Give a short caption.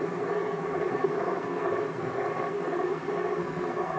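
Home-built 3D printer running a print: its stepper motors whine in several steady tones that waver quickly as the axes make short moves.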